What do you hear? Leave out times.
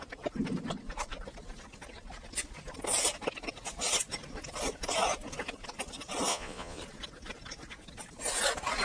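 Close-miked eating of chewy tripe and fried rice noodles.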